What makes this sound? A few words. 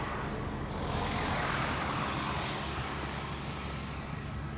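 tow tractor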